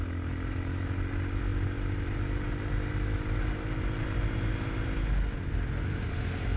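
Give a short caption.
RPS Hawk 250 dual-sport motorcycle's single-cylinder engine running under way, heard over steady wind and road noise.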